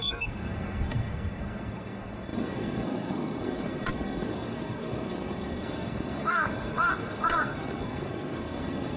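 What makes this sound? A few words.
crow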